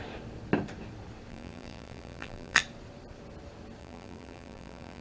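Hand wire cutters snipping at a small cooling fan: two sharp snaps about two seconds apart, the second louder, with a couple of fainter clicks.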